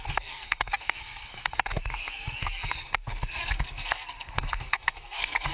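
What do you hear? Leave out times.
Dirt bike engine heard from a camera mounted on the bike, revving up and falling off again and again through a motocross lap, with frequent sharp knocks from the rough track and a steady low rumble.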